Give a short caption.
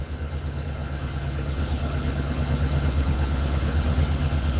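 Empty freight flatcars rolling past with wheel clatter and faint squeal, fading out.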